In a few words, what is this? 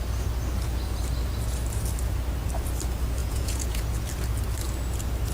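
rustling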